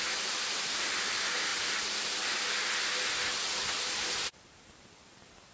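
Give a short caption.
Steady rushing noise, like wind or running water.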